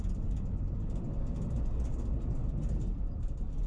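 Coach bus running, heard from inside the passenger cabin: a steady low engine and road rumble with faint clicks and rattles above it.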